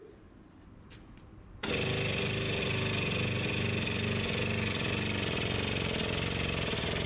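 A shop machine's motor runs loudly for about seven seconds. It switches on abruptly about one and a half seconds in and cuts off abruptly near the end, a steady whir with a regular low pulsing beneath it.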